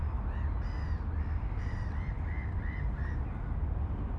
Thamesmead, UK - Southmere 2
Recorded with a stereo pair of DPA 4060s and a Marantz PMD 661